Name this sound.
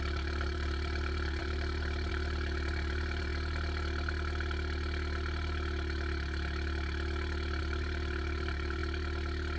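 car engine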